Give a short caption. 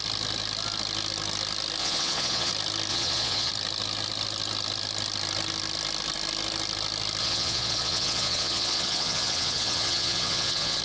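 Belarus 510 tractor's diesel engine running steadily under heavy load, driving a thresher, with a loud, steady rushing hiss from the threshing machine over the engine.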